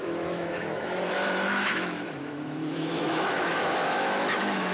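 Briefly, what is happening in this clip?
Rally car engines revved hard on a tarmac stage, pitch climbing and dropping again and again through gear changes and braking.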